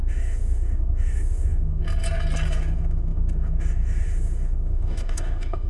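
Gulping water from a large insulated bottle with a spout lid: several swallows about a second apart. Near the end come a few sharp clicks as the bottle is handled. A steady low rumble runs underneath.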